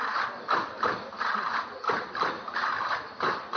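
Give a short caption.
Rhythmic hand percussion played in a street procession.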